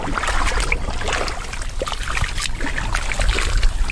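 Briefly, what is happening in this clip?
Splashing and sloshing in shallow muddy water, with many irregular wet slaps and squelches.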